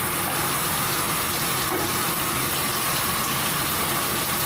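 Sayote and sardines sizzling faintly in a frying pan, a soft steady frying hiss, with one light knock about two seconds in.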